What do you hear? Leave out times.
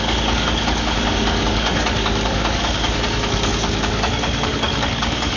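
Diesel engines running steadily: the exposed single-cylinder diesel of a three-wheeled công nông truck and a mini excavator working beside it. A steady high whine runs through most of it, with a few short rattling bursts.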